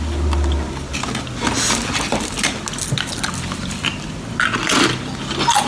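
A Pringles potato crisp being bitten and chewed: faint, irregular crunches.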